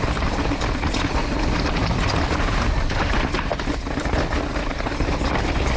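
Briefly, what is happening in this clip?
Mountain bike rolling down a rocky downhill trail: tyres crunching over loose rocks and the bike rattling with many small knocks, over a steady low wind rumble on the camera microphone.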